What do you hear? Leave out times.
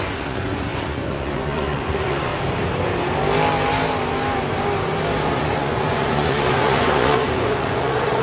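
Dirt late model race cars' V8 engines running hard around a dirt oval, a loud steady drone.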